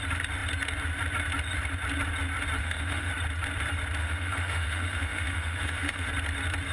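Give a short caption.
Vintage supermodified race car's engine running steadily at low speed, heard loud and close from a camera mounted on the car.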